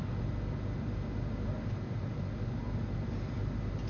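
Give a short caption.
TV episode soundtrack: a steady low drone.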